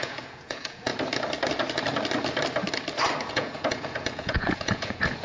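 Paintball markers firing in rapid strings of shots, giving a dense clatter of pops. Three louder, sharper pops come in the last second and a half.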